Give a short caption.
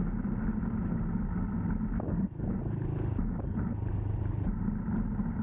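A Rusi 200cc dirt bike's single-cylinder engine running while being ridden on a dirt track, its note rising and falling with the throttle.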